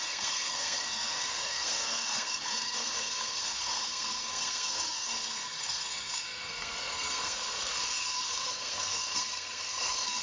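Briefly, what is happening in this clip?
Handheld electric circular saw running steadily as it cuts through a cast aluminium boat-propeller blade, a continuous high whine with brief dips in load as the cut goes along.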